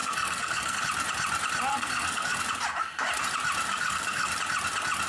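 Electric starter cranking the KTM LC8 V-twin without it firing, in two runs with a short break about three seconds in. The engine is being turned over to build oil pressure, and no pressure shows.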